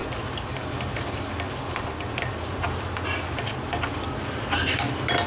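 Steel spoon scraping and tapping against a plastic mesh strainer as thick mint-coriander paste is pressed through it: scattered light clicks and scrapes, a few louder ones near the end, over a low steady hum.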